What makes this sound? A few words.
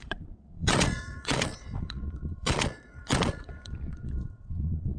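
shotgun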